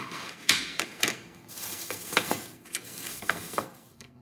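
Frozen vareniki clicking and knocking against a plastic tray as they are picked up by hand, with a plastic bag rustling in the middle; the handling stops about three and a half seconds in, leaving a faint low hum.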